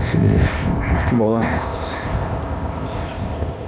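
A large bird gives one harsh call about a second in, lasting about half a second, over a steady low rumble of wind on the microphone.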